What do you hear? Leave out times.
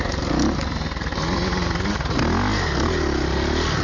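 Suzuki dirt bike engine being ridden hard, revving up and dropping back again and again as the rider works the throttle and gears.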